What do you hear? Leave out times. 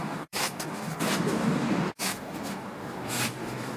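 Sneakers scuffing and stepping on asphalt during disc golf throwing run-ups, over a faint steady hum like distant traffic.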